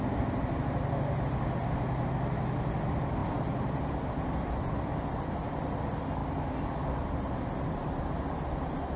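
Running noise inside the cabin of a Class 150 diesel multiple unit in motion: a steady low drone from the underfloor diesel engine and the wheels on the rails, easing a little about four seconds in.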